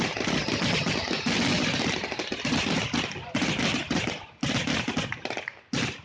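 Fireworks finale barrage: a rapid, dense volley of shells bursting, the bangs running together for about five seconds, then thinning out to a few separate bursts near the end.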